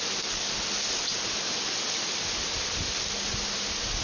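Steady outdoor hiss with a faint steady hum, a few light taps, and a couple of dull low thumps about three seconds in as a wooden beehive is handled.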